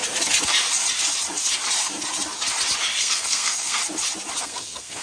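Compressed-air blow gun hissing steadily as it blasts dust out of the engine bay around the high-pressure fuel pump.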